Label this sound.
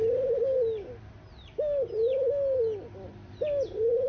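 dove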